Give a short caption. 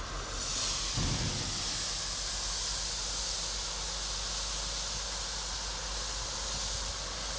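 Heavy dump truck's diesel engine running with a steady low rumble.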